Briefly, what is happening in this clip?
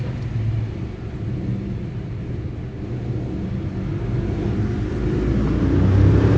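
Honda City's 1.3-litre i-VTEC four-cylinder engine idling steadily after a cold start, heard from inside the cabin.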